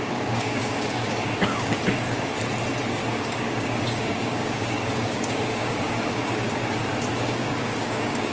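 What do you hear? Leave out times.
Battered fish frying in a skillet of hot oil: a steady sizzle.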